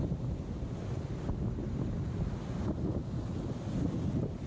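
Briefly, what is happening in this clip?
Wind buffeting the microphone on the open deck of a moving boat, a loud, low, fluctuating rumble, over the rush of the boat's churning wake.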